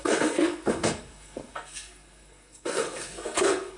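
Kitchen handling noise: a run of short knocks and clatter of utensils and containers being picked up and set down, with one sharper, loud knock near the end.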